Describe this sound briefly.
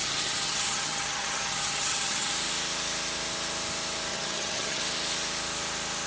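Pressure washer running steadily, its motor humming under the hiss of the high-pressure water jet spraying onto a porcelain tile to rinse off the cleaner.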